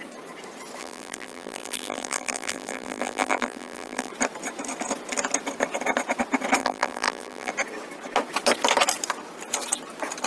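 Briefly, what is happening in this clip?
Steel plate, short steel tubes and a metal square being set down and handled on a wooden workbench.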